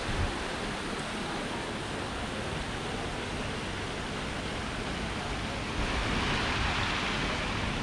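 Fountain jets splashing into a shallow stepped pool, a steady watery hiss that grows louder for a couple of seconds past the middle.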